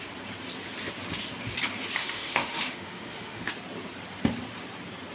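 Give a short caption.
Phone packaging being handled on a table: paper and card rustling, with light clicks and taps of the plastic case and cardboard box.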